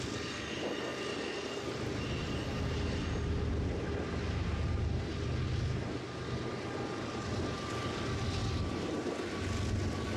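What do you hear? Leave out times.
Diesel freight locomotives running with a steady low engine rumble and a thin whine above it.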